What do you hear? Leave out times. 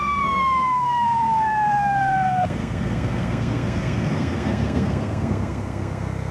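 Tracked T-16 carrier's engine running steadily as it drives.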